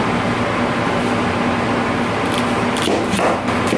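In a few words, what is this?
knife chopping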